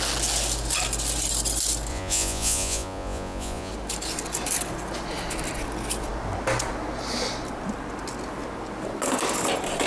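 Metal worm-gear hose clamp clinking and rattling in scattered light clicks as it is handled and slipped onto an intake hose elbow, over a steady low hum.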